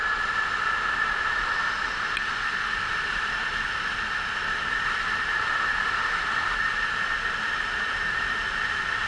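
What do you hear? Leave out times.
Steady rushing wind noise with a high whistling hiss on a camera worn by a skydiver under an open parachute canopy in descent.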